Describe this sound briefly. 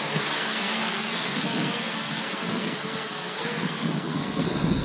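DJI Mavic Pro quadcopter's propellers humming overhead in flight, the pitch drifting up and down.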